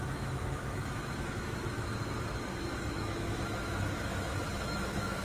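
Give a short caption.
Car engine idling steadily.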